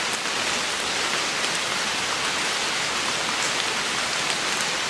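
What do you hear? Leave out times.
Steady rain falling on the forest floor and its leaves: an even hiss with scattered single drops ticking through it.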